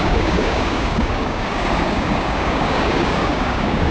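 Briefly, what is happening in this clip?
Sea waves washing onto a sandy beach.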